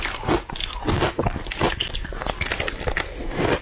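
Close-miked crunching and chewing of crushed matcha ice, a rapid run of crisp crunches several times a second.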